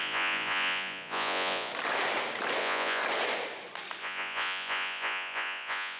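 Children clapping a rhythm together, sharp claps about three a second with a louder, denser run in the middle, echoing around a school gymnasium.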